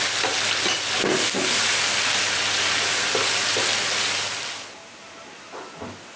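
Diced potato, minced pork and tofu sizzling in a wok as they are stir-fried with a wooden spatula, which knocks and scrapes against the pan several times, loudest a little over a second in. The sizzling cuts off about five seconds in, leaving faint room sound.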